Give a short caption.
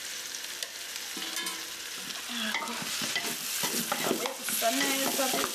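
Chopped onions and beef shank sizzling in an aluminium pot while a wooden spoon stirs them.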